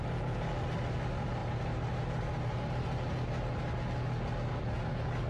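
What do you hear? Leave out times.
Four-rotor 26B rotary engine in a Holden FJ running steadily at low speed, an even note that holds without revving.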